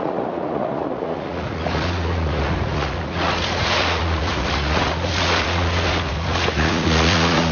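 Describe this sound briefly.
Water rushing and splashing along the hull of a yacht under way, with wind buffeting the microphone and the engine's low steady drone underneath.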